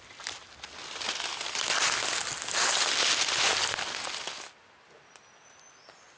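Footsteps crunching and crackling through dry leaf litter and brush close by, loudest in the middle and cutting off abruptly about four and a half seconds in. Afterwards the woods are quiet, with one short high bird chirp.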